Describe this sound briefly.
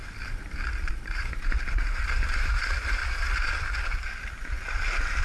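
Skis sliding and scraping over packed snow at speed.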